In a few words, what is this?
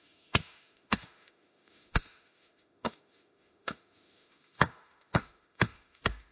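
axe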